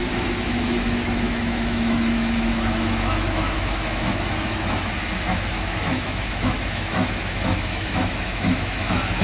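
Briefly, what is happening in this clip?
Strasburg Rail Road No. 90, a 2-10-0 Decapod steam locomotive, approaching and running past close by: steam hissing and running gear clanking.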